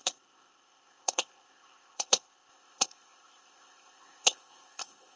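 Computer mouse clicking: about nine short, sharp clicks, several in quick pairs. These are the clicks of drawing line segments on an on-screen chart.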